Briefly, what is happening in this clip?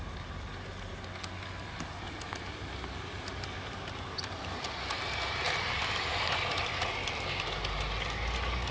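Garden-railway model train running on its track: a steady rolling of wheels on the rails with scattered clicks.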